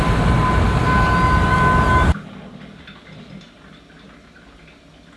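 Cabin noise of a moving city transit vehicle: a steady low rumble with two steady high tones over it, which cut off abruptly about two seconds in. Then quiet kitchen room tone with a few faint small clicks.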